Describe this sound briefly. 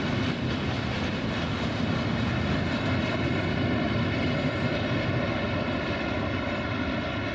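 Freight train of railway tank wagons rolling past on the rails, a continuous rumble and rattle of wheels that slowly fades as the train draws away.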